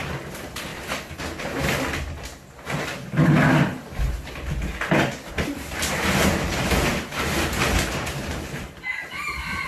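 Rustling and bumping of large woven plastic storage bags being hoisted and pushed onto a wooden wardrobe, with two louder knocks in the middle. Near the end a rooster crows once, briefly.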